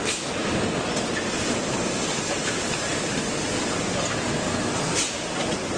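Steady loud din of a busy exhibition hall with injection moulding machines running, with two sharp clacks about five seconds apart.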